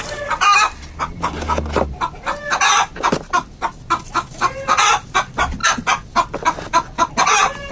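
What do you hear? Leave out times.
Chickens clucking in short, repeated calls.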